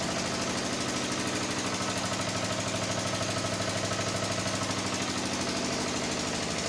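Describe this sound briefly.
Four-stroke single-cylinder diesel engine running steadily on its test rig, with a fast, even beat of firing strokes.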